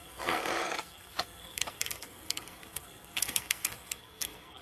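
Light plastic clicks and taps on a knitting machine's needle bed as needles and a transfer tool are handled to make decreases. There is a brief scrape about half a second in, and a quick run of clicks a little past the middle.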